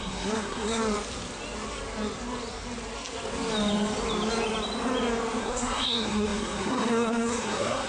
Soundscapes > Nature
ANMLInsc Bees Close GILLE HOFEFELD Oktava MK4012 BFormat 5.23 16-48-24
ambience, 3D, spatial, ambisonics